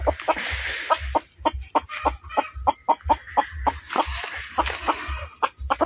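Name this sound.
rooster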